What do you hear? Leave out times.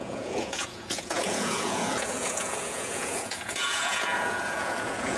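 Skateboard wheels rolling over rough pavement, a steady rolling noise broken by sharp clacks of the board popping and landing.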